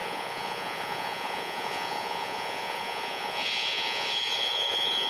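A WDP4B diesel locomotive and its passenger train approach with a steady running noise. About three and a half seconds in there is a brief hiss, then a short high-pitched squeal from the train for under a second.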